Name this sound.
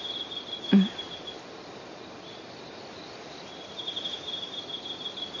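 cricket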